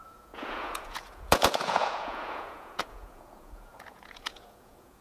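A string of pistol shots fired one-handed from the hip, the loudest about a second in, with fainter shots spread over the next three seconds.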